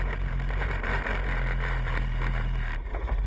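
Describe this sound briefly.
Small off-road buggy driving along a dirt trail: a steady motor drone with wind and rolling noise over it, its pitch stepping up and down as the speed changes.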